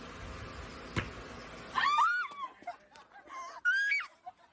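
High-pitched screams, two of them, about two seconds in and again about four seconds in, over steady background noise with a single sharp knock about a second in.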